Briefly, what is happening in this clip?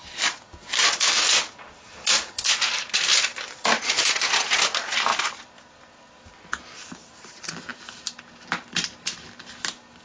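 Small clicks and taps of hand work on an open 2015 MacBook Pro as the new battery is fastened down.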